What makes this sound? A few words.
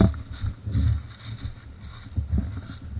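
footsteps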